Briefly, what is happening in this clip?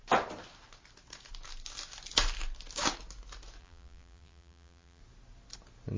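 The foil wrapper of a trading-card pack being torn open and crinkled by hand.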